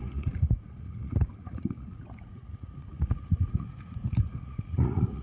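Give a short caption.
Underwater sound through a waterproof compact camera: a muffled low rumble of moving water.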